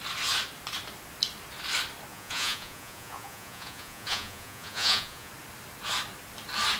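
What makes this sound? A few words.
vegetable peeler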